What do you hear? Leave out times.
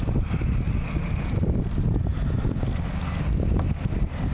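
Steady wind rumble on the microphone of a small boat under way, with the low hum of its motor running underneath.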